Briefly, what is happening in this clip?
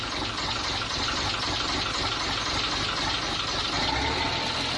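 Tractor engine running at a steady idle, loud throughout.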